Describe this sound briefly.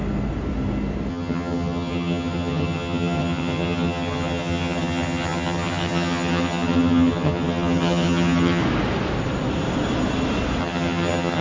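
Semi truck's diesel engine running steadily at a raised idle.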